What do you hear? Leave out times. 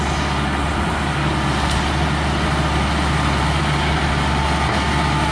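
CAT D5K XL crawler bulldozer's four-cylinder diesel engine running steadily under load as it pushes soil and brush, with a thin steady whine over the engine drone.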